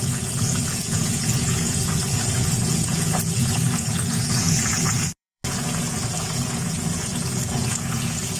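Hot oil sizzling and bubbling steadily around breaded chicken pieces deep-frying in a pan on low-medium heat, broken by a brief silent gap a little past halfway.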